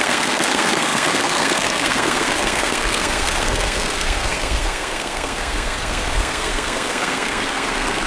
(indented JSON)
{
  "title": "Wasserbach am Restipass, Schmelzwasser",
  "date": "2011-07-08 12:45:00",
  "description": "Schelzwasser in Bach am Restipass, gute Weitsicht, keine anderen Wander.innen, Sonne ist hell und grell, Wind macht zu schaffen",
  "latitude": "46.39",
  "longitude": "7.73",
  "altitude": "2225",
  "timezone": "Europe/Zurich"
}